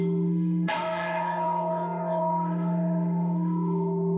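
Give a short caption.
Large church bell, cast in 1926, swinging.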